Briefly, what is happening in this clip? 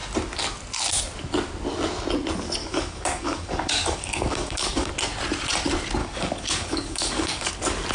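Close chewing and biting of crisp-skinned grilled crocodile meat, with many short sharp crunches throughout.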